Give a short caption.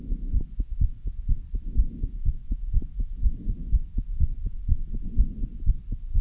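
A person's fast heartbeat recorded on a phone, in quick, regular low beats, raised after half an hour of running up and down stairs.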